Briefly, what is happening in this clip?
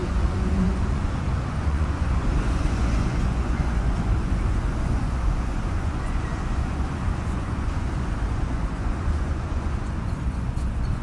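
City street traffic din: a steady rumble of cars and engines.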